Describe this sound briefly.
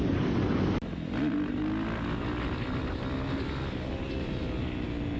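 Motorcycle engine running hard, its pitch climbing and dropping several times as the revs change.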